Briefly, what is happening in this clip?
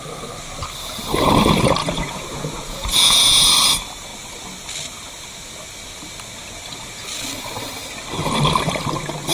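A scuba diver breathing through a regulator, heard underwater.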